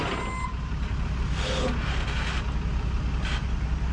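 A large vehicle's engine running steadily with a deep, even sound, with a few short hisses and clicks over it.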